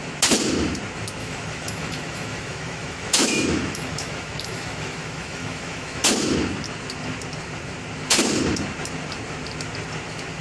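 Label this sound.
pistol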